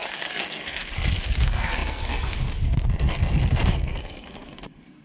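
Plastic zip-top bag crinkling and rustling as it is handled with an eel going into it, with dull knocks of handling. It stops abruptly near the end.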